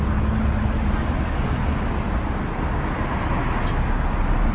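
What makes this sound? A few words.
traffic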